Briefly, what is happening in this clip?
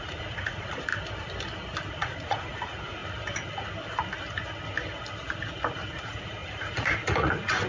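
Wooden spoon stirring milk into melted butter in a saucepan for a béchamel, with scattered light taps of the spoon against the pan over a steady low hiss.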